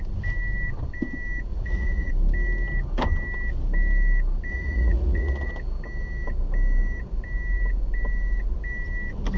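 A car's in-cabin warning beeper sounding in a steady series, about three beeps every two seconds, over the low rumble of the car rolling on a rough dirt road, with a sharp knock about three seconds in.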